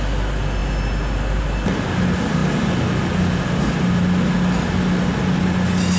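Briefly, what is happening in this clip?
London Overground electric train running slowly over the station pointwork.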